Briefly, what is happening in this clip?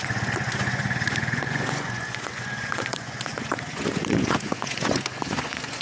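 Steady rain falling.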